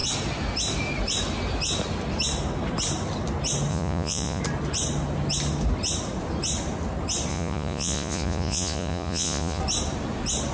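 High-pitched chirping pulsing steadily, about two chirps a second, from a small creature in the surrounding vegetation.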